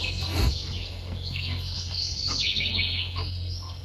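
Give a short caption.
Birds chirping and singing faintly in many short calls, over a steady low rumble.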